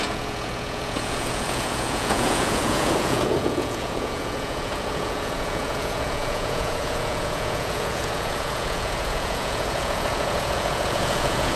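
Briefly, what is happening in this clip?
Fendt 724 Vario tractor and Grimme SE 150-60 potato harvester running: a steady diesel engine sound with stretches of rumbling and rattling as potatoes pour from the harvester's bunker into a trailer.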